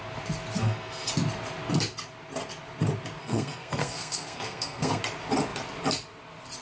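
Large tailor's shears cutting through printed kurti fabric on a cutting table: a run of short snips, about two a second, coming in groups with brief pauses between them.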